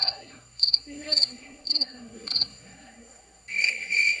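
Cricket chirping in short regular chirps, about two a second, which stop a little over halfway through; near the end a different steady, pulsing insect trill sets in. Faint talk sits underneath.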